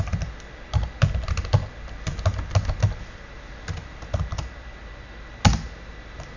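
Computer keyboard typing: a quick run of keystrokes for about the first four and a half seconds, then one louder keystroke about five and a half seconds in, the Enter key that runs the typed command.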